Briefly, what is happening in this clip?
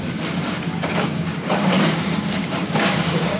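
A John Deere excavator's engine running steadily while its bucket tears into a wooden building, with several sharp cracks and crashes of splintering timber and falling debris.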